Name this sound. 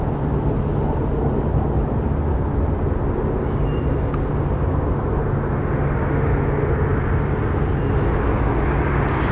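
birds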